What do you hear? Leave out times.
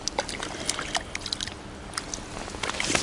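Hooked perch splashing and thrashing at the water's surface as it is drawn in to hand, with scattered sharp splashes and water dripping.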